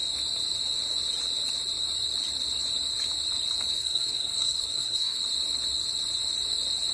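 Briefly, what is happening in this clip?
A chorus of crickets singing: a steady, unbroken high-pitched trill.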